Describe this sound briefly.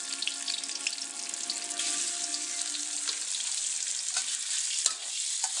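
Chicken, garlic and tofu sizzling in hot oil in a steel wok, with a metal spatula scraping and knocking against the wok as it is stirred.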